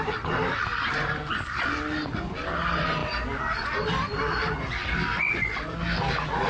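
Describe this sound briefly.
A flock of chickens clucking and calling as they feed, many short calls overlapping.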